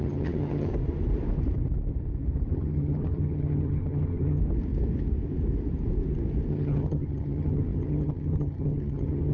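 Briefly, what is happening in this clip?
Wind buffeting the microphone of a camera riding on a moving bicycle: a steady, loud low rumble.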